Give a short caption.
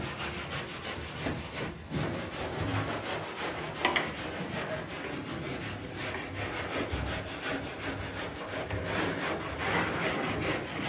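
Rough, continuous scraping and rubbing noise in repeated strokes, like hand sanding or scraping.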